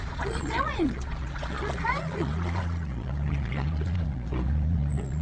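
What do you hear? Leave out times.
Pool water splashing and sloshing as a dog paddles and a person moves about in the water, over a steady low hum.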